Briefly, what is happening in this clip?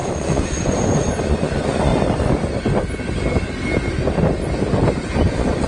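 BNSF double-stack intermodal container train rolling steadily past, a continuous rumble and clatter of wheels on rail.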